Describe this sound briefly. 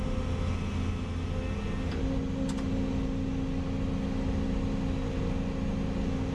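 Volvo EC220 excavator's diesel engine running steadily under load, heard from inside the cab, as the machine lifts and swings a heavy steel trench box.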